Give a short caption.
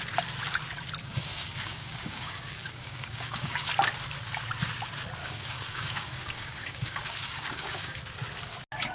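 Water sloshing and splashing in a metal basin as a whole raw chicken is rubbed and rinsed by hand, with irregular small splashes and trickles.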